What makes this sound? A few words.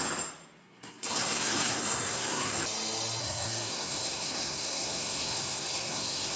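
jackhammer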